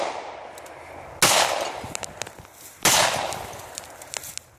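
Handgun shots fired three times, about a second and a half apart, each sharp report followed by a fading echo.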